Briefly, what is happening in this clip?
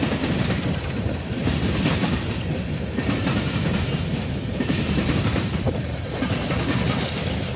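Empty coal cars of a freight train rolling past: a steady, loud rumble of steel wheels on rail.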